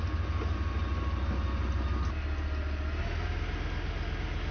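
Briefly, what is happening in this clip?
Heavy tracked tank's engine running.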